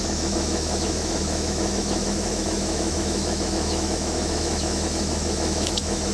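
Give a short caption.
BMW E36 M3's straight-six engine running at a steady speed under way, with tyre and road noise, heard from inside the cabin.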